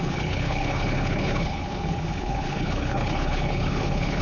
Anholt Havn, Denmark - Small boat
The recording is made by the children of Anholt School and is part of a sound exchange project with the school in Niaqornat, Greenland. It was recorded using a Zoom Q2HD with a windscreen.